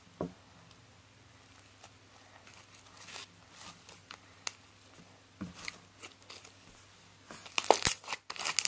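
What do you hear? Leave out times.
Near quiet with a few faint soft clicks from slime being stretched and folded.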